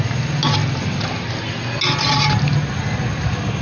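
Metal spoon stirring beef keema simmering in a large metal pot, over a steady low hum. A light clink about a second in, then a sharper clink of the spoon against the pot and a short scrape about two seconds in.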